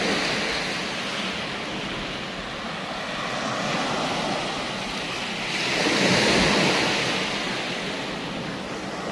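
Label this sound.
surf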